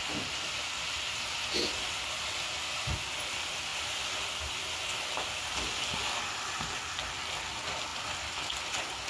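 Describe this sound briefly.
Ground beef patties, frozen before cooking, sizzling steadily in a metal frying pan. Scattered clicks and scrapes of a spatula against the pan as the softened meat is broken apart.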